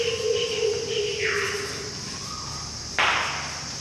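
Chalk scratching on a blackboard as letters are written: short strokes about every half second, then a sharper, louder stroke about three seconds in.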